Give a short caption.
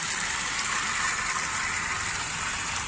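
Battery-powered Thomas & Friends toy trains running on plastic track: the steady whirring hiss of their small motors and gears.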